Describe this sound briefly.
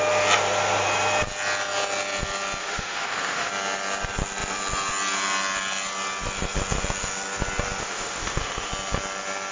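Spindle moulder running with a steady whine as its spinning cutter shapes the edge of a wooden board fed by hand along the fence.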